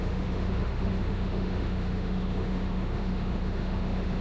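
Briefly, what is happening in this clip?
Narrowboat's diesel engine running steadily at cruising speed, a constant low drone with the water and wind noise of the moving boat.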